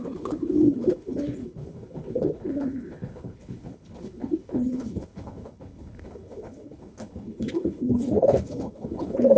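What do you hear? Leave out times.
Several male domestic fancy pigeons (Polish Owls and crested pigeons) cooing, many low calls overlapping in bouts that swell and fade, in a small enclosed loft.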